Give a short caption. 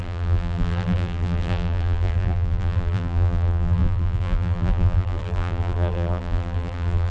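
Strong wind buffeting the camera microphone, a steady low rumble throughout, with choppy wind-driven waves slapping around the kayak.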